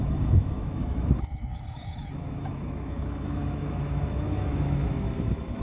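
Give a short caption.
Diesel engines of double-decker buses running as they pull in, the engine note rising and falling several times as they change gear and speed.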